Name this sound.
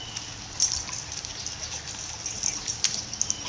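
dog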